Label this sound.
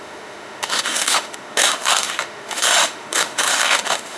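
food handling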